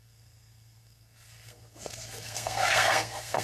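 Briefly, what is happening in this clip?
Paper pages of a softcover coloring book being turned and handled.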